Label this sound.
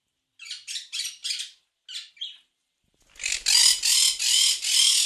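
rabbit chewing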